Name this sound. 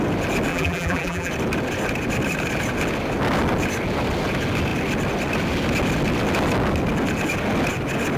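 wind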